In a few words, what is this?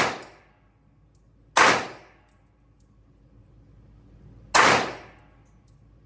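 pistol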